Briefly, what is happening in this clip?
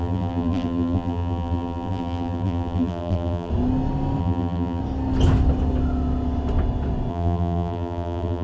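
A MAN Lion's City G articulated CNG bus idles, its engine note wavering slightly.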